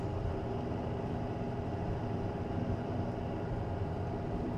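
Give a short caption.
Tractor and KUHN round baler running steadily while the baler picks up windrowed hay: an even mechanical drone with several steady tones over a low rumble.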